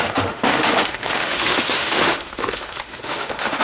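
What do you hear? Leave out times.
Chick starter feed pouring out of paper feed sacks into metal drums, a rushing hiss, with the crinkling and rustling of the paper sacks.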